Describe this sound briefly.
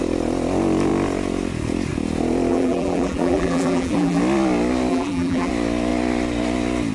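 Yamaha YZ250FX dirt bike's four-stroke single-cylinder engine running under a rider's throttle on a trail. Its pitch rises and falls repeatedly as the throttle is opened and closed.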